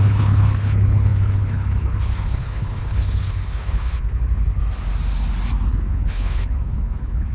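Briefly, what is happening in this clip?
A hand spray bottle spraying watered-down paint in four hissing spurts.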